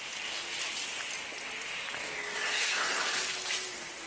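Water running from a wash-bay hose or tap, a steady hiss that swells briefly about three seconds in.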